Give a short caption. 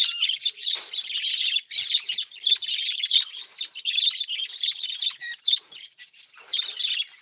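A flock of budgerigars chattering and chirping continuously.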